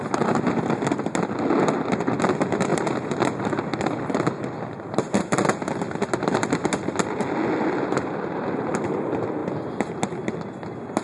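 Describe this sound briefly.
Aerial fireworks shells bursting in rapid, unbroken succession.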